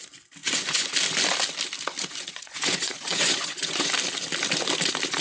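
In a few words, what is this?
cornstarch chunks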